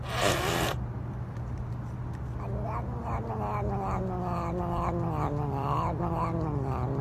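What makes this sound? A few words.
cat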